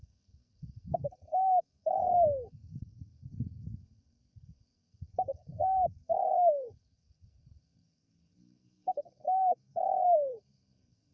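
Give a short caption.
Spotted dove cooing.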